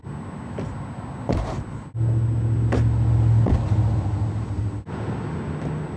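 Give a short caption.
About five sharp thuds of a person jumping and landing on the ground during front-flip attempts off a picnic table, over steady outdoor background noise with a low hum. The background cuts abruptly several times between takes.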